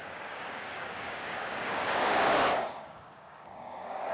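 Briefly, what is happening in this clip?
Land Rover Defender 90 P300 with its 2.0-litre turbocharged four-cylinder engine driving past at speed.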